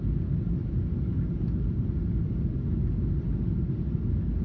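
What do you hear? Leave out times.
Steady, deep cabin rumble of a Boeing 777-300ER climbing out just after takeoff: its GE90 engines and the rush of air past the fuselage, heard from a seat by the wing.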